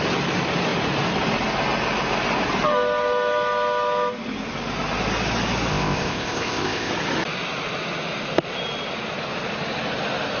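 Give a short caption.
Steady noise of traffic on a flooded highway.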